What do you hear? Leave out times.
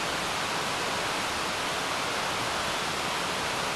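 Steady rushing of a mountain stream.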